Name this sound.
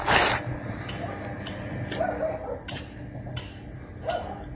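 gate motor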